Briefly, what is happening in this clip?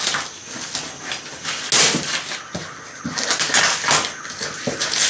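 Packing tape being peeled and ripped off a cardboard box, with cardboard and paper rustling in between; a few sharp rips.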